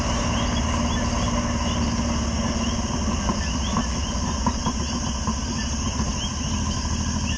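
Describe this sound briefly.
Chorus of coquí frogs and crickets: many short rising chirps, repeating irregularly, over a steady low hum.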